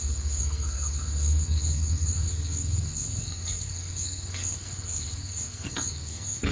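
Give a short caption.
Low steady rumbling drone with a thin, steady high tone over it, in a dark horror-film soundscape.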